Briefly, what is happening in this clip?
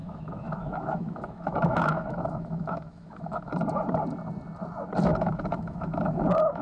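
Muffled rush of wind and water on a Nacra 500 beach catamaran under sail.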